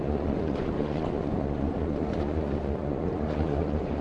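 Steady wind rushing over the microphone, with water sloshing along the side of the boat.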